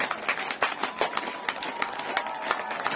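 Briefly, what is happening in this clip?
A crowd clapping with many sharp, irregular claps, mixed with voices.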